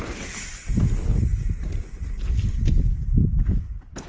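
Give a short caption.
A mountain bike ridden on a dirt forest trail: tyre noise on dirt, wind on the microphone and the bike rattling, rising and falling in several swells.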